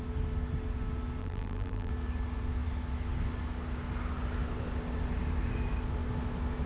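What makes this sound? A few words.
diesel locomotive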